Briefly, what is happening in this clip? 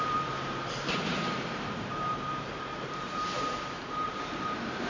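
Curbtender garbage truck running with its body tipped up, dumping a load of recyclables: a steady mechanical din with a thin, steady high tone, and scattered knocks and thuds as material drops out of the open tailgate.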